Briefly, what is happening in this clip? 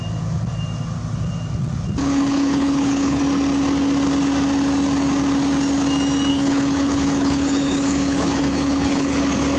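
Heavy road-paving machinery running steadily close by, its engine noise dominated by one strong steady hum.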